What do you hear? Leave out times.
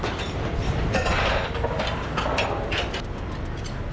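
Curtainsider trailer side curtain being unbuckled and pulled open: the curtain's runners rattle along the roof rail while the metal buckles and straps clink, with many short clicks throughout.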